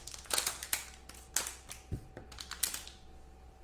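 Black foil trading-card pack torn open and crinkled by hand: a run of sharp crackles that thins out in the last second.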